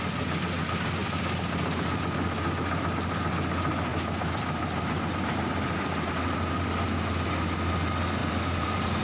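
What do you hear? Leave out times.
Diesel combine harvester running at work cutting wheat: a loud, steady engine drone with a constant high whine over it.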